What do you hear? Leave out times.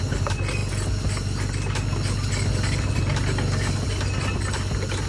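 Heavy machine's engine running under load with a steady low drone, over a dense clatter of metallic clicks and clanks, as it tows the stuck works vehicle up out of the ditch.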